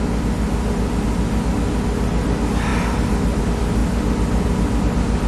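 Steady low electrical hum with a hiss over it: background machine noise with no distinct events, and a faint brief sound about two and a half seconds in.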